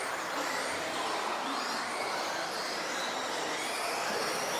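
Several RC off-road race cars running laps: high motor whines that rise and fall as they accelerate and brake, over a steady wash of running noise.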